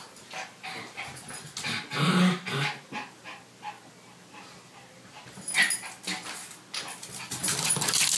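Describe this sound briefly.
A Yorkshire terrier and a King Charles spaniel puppy play-fighting, with a fast run of short dog noises and scuffling.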